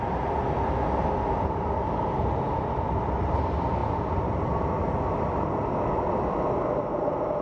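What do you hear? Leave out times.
CAF AS-14 metro train running alongside the platform behind screen doors: a steady rumble with a humming tone.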